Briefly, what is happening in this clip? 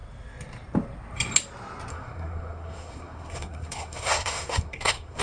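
Metal parts and a small bench vise being handled while a bushing is pressed into the lower eye of a motorcycle rear shock absorber: scattered sharp clicks and light knocks with rubbing and scraping between them.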